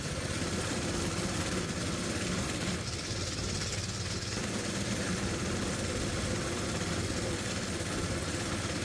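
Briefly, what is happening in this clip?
Coleman mini bike's small single-cylinder engine running steadily while being ridden.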